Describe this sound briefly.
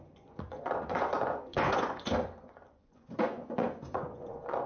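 Foosball table in play: quick, irregular clicks and knocks as the ball is struck and passed between the plastic men and the rods knock about.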